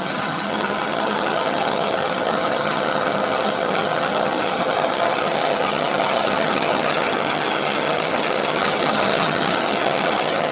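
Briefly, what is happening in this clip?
Vacuum cleaner running steadily, its floor-brush nozzle drawn over a cat's fur on carpet: a loud, even rush of air with a high whine that grows stronger and weaker a few times.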